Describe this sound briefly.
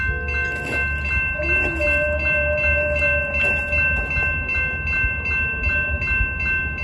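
Railroad crossing warning bell starts ringing at once and keeps up a steady, fast, ringing pulse while the gates lower.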